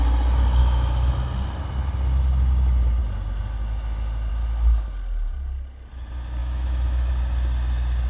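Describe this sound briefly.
Skoda Kodiaq's 2.0 TDI four-cylinder diesel running under heavy load as the SUV ploughs through deep snow on front-wheel chains, its tyres churning and throwing snow.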